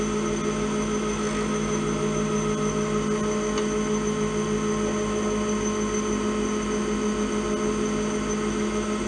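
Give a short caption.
Lathe running steadily with a constant motor whine while a turning tool takes light cutting passes over a spinning Alumilite cast-resin pen blank, shaving off excess CA glue.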